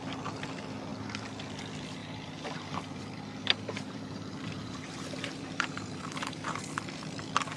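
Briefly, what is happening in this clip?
A small boat's engine running steadily at a low, even pitch.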